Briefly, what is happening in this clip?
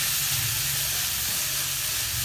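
Stir-frying in an aluminium wok: a steady sizzle of food frying, with a metal spatula scraping and clinking against the pan as chunks of luffa are turned in with shrimp and wood ear mushroom.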